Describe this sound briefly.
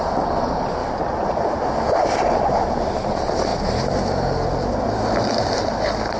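Vehicle engine idling with a steady rumble, with a few sharp knocks and clicks of handling.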